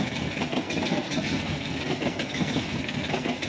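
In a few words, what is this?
passenger train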